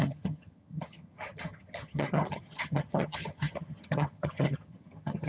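Sealed cardboard boxes of trading cards being lifted from a shipping case and stacked on a glass counter: a string of short, irregular knocks and scuffs.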